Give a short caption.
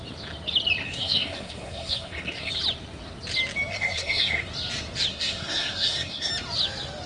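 A flock of house sparrows chirping busily, many short chirps overlapping.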